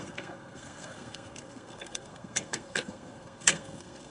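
Metal tongs clicking against the steel cooking grate of a Weber kettle grill as chicken pieces are turned: a few sharp clicks past the halfway point, the loudest a little before the end, over a faint steady hum.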